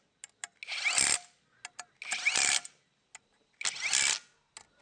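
CAT cordless impact wrench (rattle gun) with a 10 mm socket on an extension, driving the bolts of a steel compressor mount in short bursts of about half a second, roughly one every second and a half, each with a rising whine, and small clicks between the bursts.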